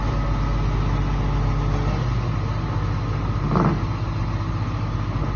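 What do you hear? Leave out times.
Engine of an XCMG XZ420E horizontal directional drilling rig running steadily.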